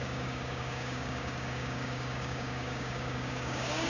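Fire engine's diesel running steadily to drive the aerial ladder, an even low drone with a fine regular pulse. Near the end a rising whine with a bright hiss comes in over it and is the loudest part.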